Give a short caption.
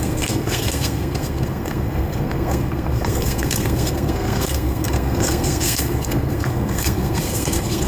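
Origami paper rustling and crinkling as it is folded and creased by hand, with many small sharp crackles throughout over a steady low background noise.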